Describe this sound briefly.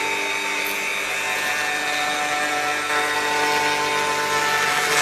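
Electric wood router running while surfacing a thick wooden board on a router sled.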